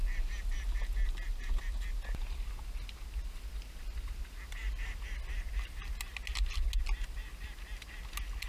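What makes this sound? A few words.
duck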